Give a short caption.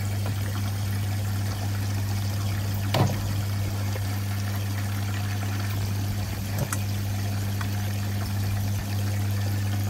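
Aquarium equipment humming steadily with water trickling, the low mains hum of an aquarium pump or filter.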